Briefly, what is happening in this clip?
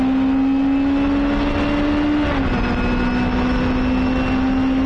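Singer Chamois historic racing saloon heard from inside the cabin: its Hillman Imp-based rear-mounted four-cylinder engine is at full throttle and very loud. The engine note climbs steadily and drops sharply at each gear change, several times.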